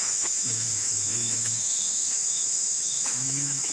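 Steady high-pitched drone of insects, with short high chirps repeating about every half-second. A faint low voice murmurs twice, about a second in and again near the end.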